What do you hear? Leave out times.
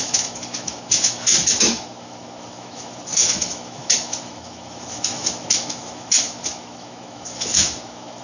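A dog moving about and nosing at a wire cage on a hard floor.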